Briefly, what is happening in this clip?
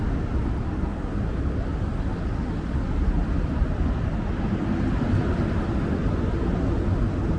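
Road traffic on a busy street.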